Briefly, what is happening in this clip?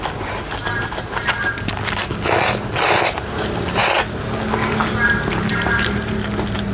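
Close-miked chewing of crunchy fried popcorn chicken, a quick run of small crunches.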